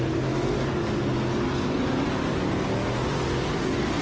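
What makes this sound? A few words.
race car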